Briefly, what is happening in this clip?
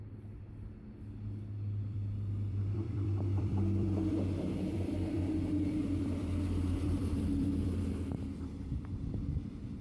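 Alstom Coradia LINT diesel multiple unit passing close by.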